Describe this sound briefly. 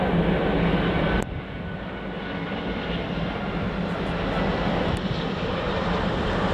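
Airbus A350 airliner with Rolls-Royce Trent XWB turbofans on landing approach.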